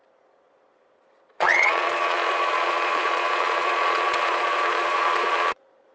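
Electric stand mixer with a flat beater whipping softened butter. The motor starts about one and a half seconds in with a quick rising whine, runs at a steady pitch for about four seconds, then stops abruptly.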